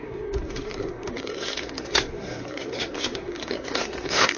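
Foil trading-card pack being handled and torn open: scattered crinkles, a sharp crackle about two seconds in, and a longer, louder tear near the end.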